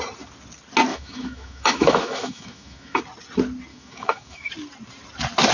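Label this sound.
pot and spoon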